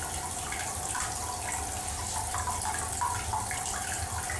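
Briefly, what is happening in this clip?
Steady running, trickling water from an aquarium's circulation, dotted with many small drips and bubble ticks, over a faint steady hum.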